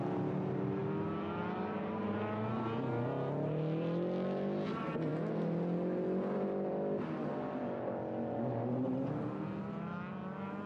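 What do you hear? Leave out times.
Subaru Legacy RS Group A rally car's 2.0-litre turbocharged flat-four boxer engine revving hard under full acceleration. Its pitch climbs and drops back at each gear change, again and again, with a few sharp cracks between the runs.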